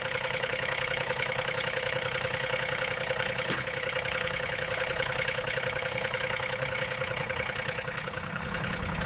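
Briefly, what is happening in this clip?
An RK compact tractor's diesel engine running steadily while its front-loader grapple carries a log.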